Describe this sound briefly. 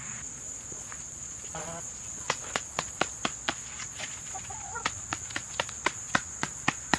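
Hens clucking softly while pecking at yellow jacket nest comb.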